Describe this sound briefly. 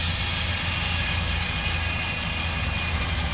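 John Deere tractor mowing grass with front and rear mowers. Its engine makes a steady drone at working revs, with a higher whine running above it.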